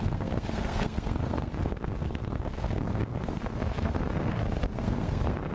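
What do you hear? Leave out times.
Quadcopter's motors and propellers running steadily while it hovers, heard from the GoPro camera riding on the aircraft, mixed with wind noise on the microphone.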